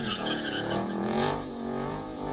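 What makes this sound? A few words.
muscle car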